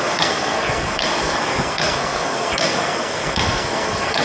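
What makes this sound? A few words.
ticking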